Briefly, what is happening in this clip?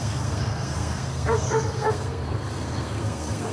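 Short animal calls.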